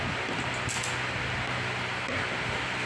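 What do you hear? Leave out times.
Plastic back cover of a Samsung Galaxy M31 pressed down onto the frame, its clips snapping in with a few sharp clicks.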